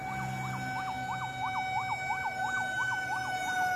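Fire truck siren sounding on the move: a fast rising-and-falling yelp, about three sweeps a second, over a steady held tone.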